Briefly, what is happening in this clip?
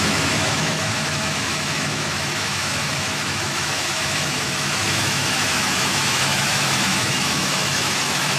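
Boeing 787-8 Dreamliner's jet engines, a loud steady roar as the airliner moves along the runway.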